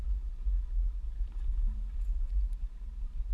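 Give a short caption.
Steady low rumble of a Onewheel XR+ rolling at speed over a dirt and gravel trail, heavy wind buffeting on the board-mounted microphone, with a few sharp ticks scattered through.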